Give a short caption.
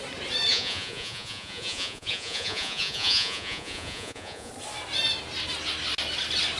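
A crowd of caged zebra finches calling all at once: a busy, constant chatter of short repeated chirps and beeps.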